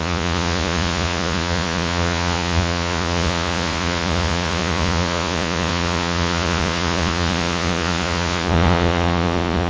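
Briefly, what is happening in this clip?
Mountain stream rushing and splashing over granite boulders in small cascades: a loud, steady rush of water.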